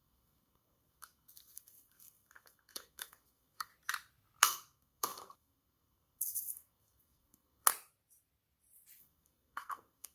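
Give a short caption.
Glossy slime worked by hand, giving irregular sticky crackles, clicks and pops with short pauses between squeezes.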